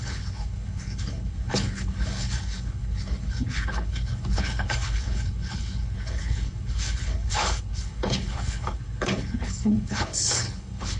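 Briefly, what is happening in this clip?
Fingers pressing and pushing pizza dough into a metal baking pan: faint soft taps and rubbing, with scattered light clicks against the pan, over a low steady hum.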